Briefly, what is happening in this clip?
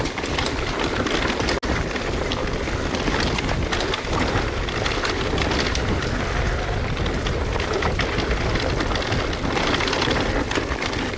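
Wind rushing over the microphone of a mountain biker's camera while riding a trail, with frequent knocks and rattles from the bike going over rough ground.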